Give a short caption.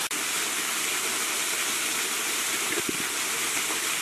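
Steady rush of a small waterfall splashing into a pool.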